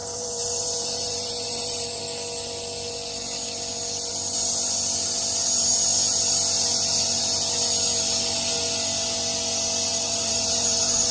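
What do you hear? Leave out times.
Blade 450 3D electric RC helicopter flying.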